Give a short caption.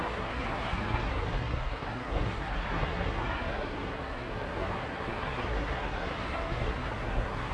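Sea waves breaking and washing over a sand and pebble beach: a steady surf hiss that swells and eases as each wave comes in and draws back, with gusts of wind buffeting the microphone.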